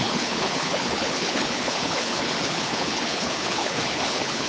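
Steady rush of running stream water, with a brief low thump just after the start.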